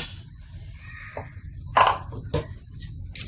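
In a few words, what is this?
spoon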